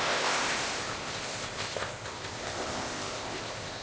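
Surf breaking and washing up a sandy beach, a steady rush of water that is loudest at the start.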